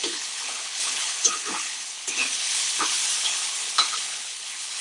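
Steaks searing in a hot cast iron skillet with a steady sizzle. Metal tongs click against the iron pan about five times as the steaks are turned.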